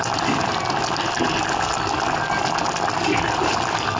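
Mutton curry simmering in an open pressure cooker pot, a steady bubbling sizzle with small scattered crackles; the water has cooked down and oil is rising to the top.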